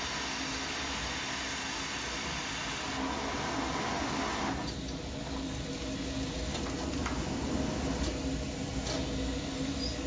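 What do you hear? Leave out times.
Steam locomotive Wee Georgie Wood standing in steam: a steady hiss with a low hum.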